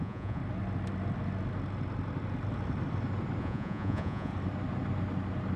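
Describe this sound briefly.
Diesel engines of a combine harvester and a tractor running together, working in deep mud.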